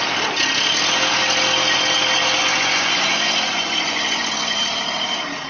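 Tractor engine running steadily, cutting in abruptly, then dropping to a lower idle about five and a half seconds in.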